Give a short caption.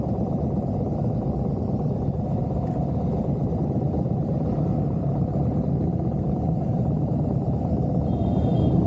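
Yamaha Bolt's air-cooled V-twin running at low road speed, heard as a steady low rumble through a helmet-mounted microphone.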